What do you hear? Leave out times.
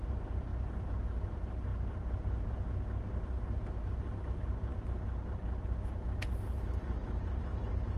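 Detroit heavy-duty diesel engine of a 2019 Freightliner Cascadia idling steadily, running for a parked aftertreatment regeneration.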